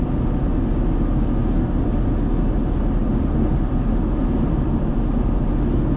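Steady road noise inside a pickup truck's cabin cruising at highway speed.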